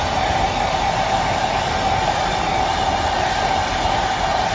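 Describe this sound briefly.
Hand-held hair dryer running steadily: a continuous rush of blown air with a steady mid-pitched whine through it.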